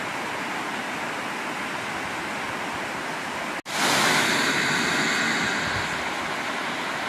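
Steady rushing of water pouring down a concrete dam face into the river current below. About halfway through it drops out for an instant, then comes back louder and hissier for about two seconds before settling.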